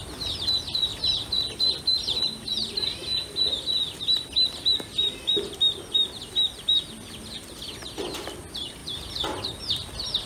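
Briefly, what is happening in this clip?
A group of ducklings peeping continuously: many short, high-pitched peeps in quick succession, overlapping.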